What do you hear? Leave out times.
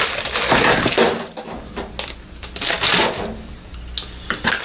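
Clear plastic bags crinkling as bagged plastic model sprues are lifted and shifted in a cardboard kit box, with light clicks of the plastic parts.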